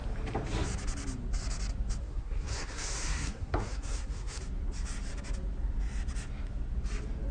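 Cloth duster rubbing on a chalkboard, wiping off chalk lines in a series of short strokes.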